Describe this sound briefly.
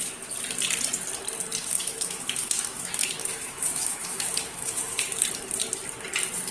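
Running water pouring steadily onto a wet parakeet and its wire cage during a bath.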